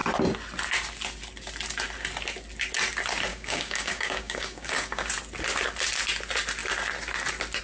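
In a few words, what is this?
frying pan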